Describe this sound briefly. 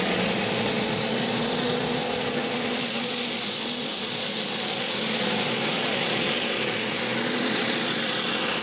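Pro Stock pulling tractor, a modified John Deere with a turbocharged diesel engine, running flat out under load while dragging a weight-transfer sled.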